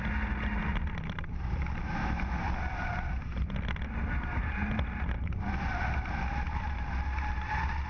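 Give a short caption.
BMW drift car driven hard through slides, its engine running at high revs, with tyre squeal in several long stretches as it drifts. A steady low rumble of wind buffets the outside-mounted microphone.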